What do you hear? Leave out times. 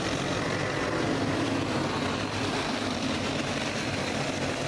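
A pack of racing go-karts with four-stroke single-cylinder clone engines running at speed together, a steady, unbroken engine drone with no single kart standing out.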